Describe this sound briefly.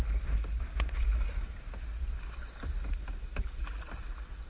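Kayak paddles dipping and splashing in river water, with scattered sharp knocks and splashes, over a loud low rumble of wind buffeting the action-camera microphone.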